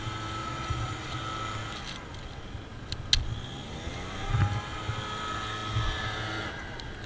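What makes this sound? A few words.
engine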